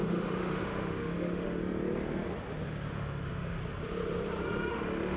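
KTM Duke motorcycle's single-cylinder engine heard from the rider's seat, under throttle at low speed; its pitch climbs just after the start, holds steady, then climbs again near the end as the rider accelerates.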